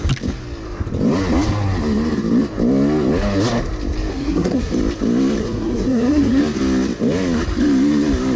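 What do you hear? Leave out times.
Yamaha YZ250 single-cylinder two-stroke dirt bike engine revving up and down as the throttle is worked constantly along a rough trail, with knocks and clatter from the bike over the bumpy ground.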